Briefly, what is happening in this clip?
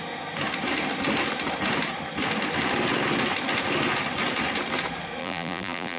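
Sewing machine stitching quilted faux-leather bag panels in a few short runs with pauses between.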